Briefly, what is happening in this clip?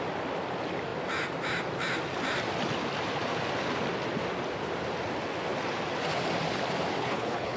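Steady wash of small waves on open water, swelling gently now and then.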